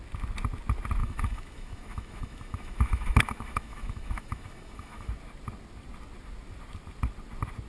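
Mountain bike rolling over a rough gravel track: a low rumble of tyres and wind with frequent rattles and knocks as the bike goes over bumps, the loudest about three seconds in.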